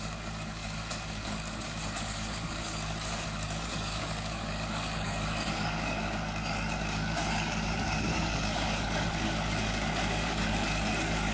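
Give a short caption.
Mahindra Arjun 555 DI tractor engine running steadily under load as it pulls a rotavator tilling the soil.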